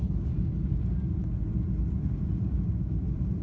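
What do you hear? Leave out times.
Boeing 747-400 airliner heard from inside the cabin while rolling on the ground: a steady low rumble of engines and wheels through the fuselage.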